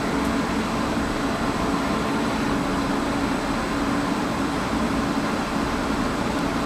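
Steady mechanical drone at a railway station: a low hum with an even hiss over it, holding the same level throughout.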